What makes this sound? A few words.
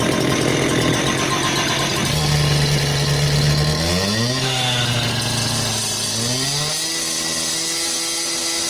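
concrete saw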